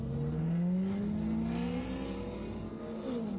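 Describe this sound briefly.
Car engine accelerating, its pitch climbing steadily.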